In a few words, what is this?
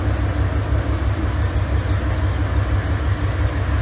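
diesel locomotive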